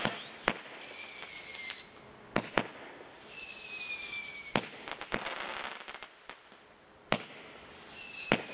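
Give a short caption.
Weco Lighthouse 35-shot firework battery firing.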